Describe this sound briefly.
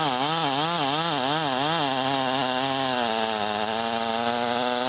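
Husqvarna chainsaw cutting through a tualang log, its engine pitch rising and falling continually as the bar bites and eases in the wood.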